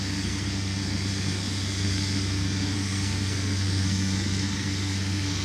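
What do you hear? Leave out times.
John Deere tractor's diesel engine running steadily while it tows a mower cutting grass.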